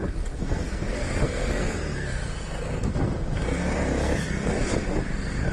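Honda CRF300L's single-cylinder engine running under way, its pitch rising and falling with the throttle.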